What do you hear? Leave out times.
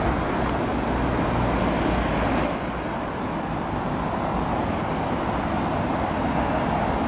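DB Class 642 Desiro diesel multiple unit approaching and passing close by: steady diesel engine running and wheels rumbling on the rails.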